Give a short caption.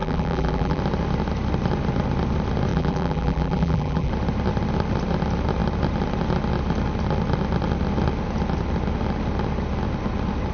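A Caterpillar C13 ACERT diesel engine in a 2007 MCI D4500CL coach runs steadily, with a low drone heard from inside the passenger cabin.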